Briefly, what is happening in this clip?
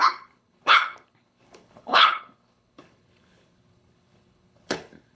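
Teacup Yorkshire terrier puppy barking at a vacuum cleaner head. About six sharp, high barks come singly and in pairs with short pauses between them.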